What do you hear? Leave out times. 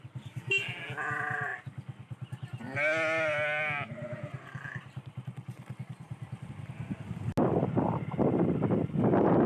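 A flock of sheep and goats bleating now and then.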